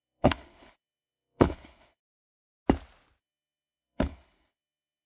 Sound effects > Human sounds and actions
Footsteps - Stone, Rock, Concrete, Cement
Sounds of footsteps on a stone material. Recorded in a foley pit with the sennheiser MKH416. Used a slab of concrete.
concrete, feet, foot, footsteps, shoe, step, stone, walk, walking